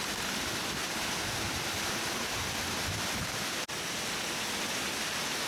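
Steady, even rush of a waterfall of about ten metres, heard from the slope above it, briefly cut off for an instant about four seconds in.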